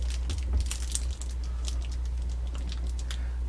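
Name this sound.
plastic wrapper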